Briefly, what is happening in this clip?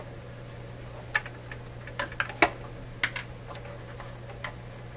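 Scattered small clicks and taps of hands handling wires and small parts on the metal chassis of a 1928 RCA Victor Model 28V radio, over a steady low hum.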